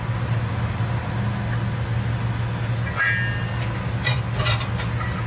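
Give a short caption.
A metal fork scraping and clinking against a stainless steel bowl as mashed potato and shredded chicken are mixed, with irregular sharp clicks over a steady low hum.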